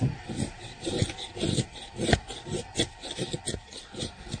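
Knife blade shaving thin curls off a stick of resinous pine fatwood, making tinder. A quick, uneven run of short scraping strokes, about two to three a second.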